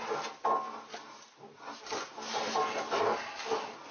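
Oil pan being held and shifted up against the bottom of the engine block: irregular rubbing and scraping of the pan and its gasket, with a sharp knock about two-thirds of a second in.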